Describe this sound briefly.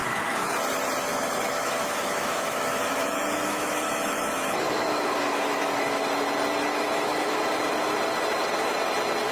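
M1A2 SEP v2 Abrams tanks' gas turbine engines running, a loud, steady high whine and hiss whose tone shifts a few times.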